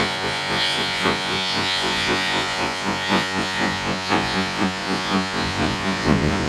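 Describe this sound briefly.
GWR Modified Hall 4-6-0 steam locomotive No. 6990 working a passenger train past, its exhaust beating in a regular chuff with steam hissing.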